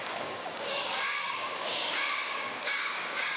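Youth cheerleading squad shouting a cheer in unison, in short chanted phrases about a second apart, punctuated by sharp thumps.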